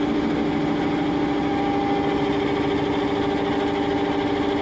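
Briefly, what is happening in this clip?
Richpeace multi-head computerized sewing and perforation embroidery machine running, its needle heads stitching and perforating with a steady mechanical hum.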